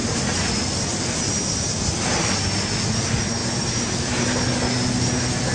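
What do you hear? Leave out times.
Walkera V120D02S micro RC helicopter in flight.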